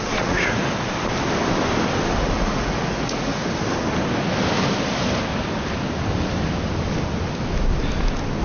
Royal National Park, NSW, Australia - Recording near a rockpool and then.. SPLASH!! (Summer)
I was trying to record the explosion of the waves splashing onto this rockpool, but the microphone and I very quickly were splashed on instead.
Recorded with an Olympus LS-5.
Lilyvale NSW, Australia, 23 January 2015, 07:00